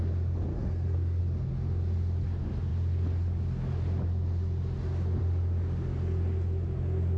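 Boat engine running steadily under way, a constant low hum, over the rushing wash of the wake along the hull, with wind on the microphone.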